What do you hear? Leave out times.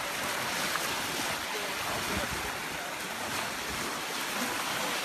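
Small waves breaking and washing up a sandy shoreline, with wind buffeting the microphone.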